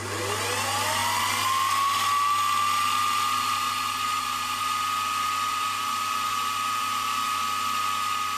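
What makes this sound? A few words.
milling machine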